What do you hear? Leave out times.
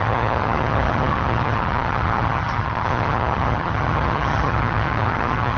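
Steady highway traffic noise: a continuous rush of passing cars and trucks with a low rumble underneath.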